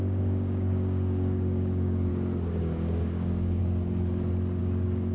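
Boat's outboard motor running steadily under way, its note changing slightly partway through. Near the end the steady note breaks up and a few sharp clicks come in.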